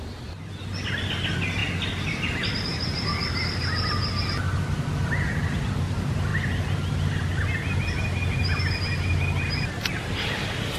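Dawn chorus: several birds calling and trilling over one another, starting about half a second in, over a low steady hum.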